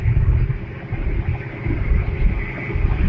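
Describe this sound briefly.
Speedboat running at speed through choppy sea: a steady engine drone under heavy wind buffeting on the microphone and rushing, splashing water.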